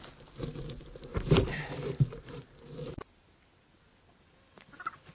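Rustling and knocking of branches and wooden poles being handled in forest undergrowth, with two sharp knocks about one and a half seconds in; the sound drops off suddenly about halfway.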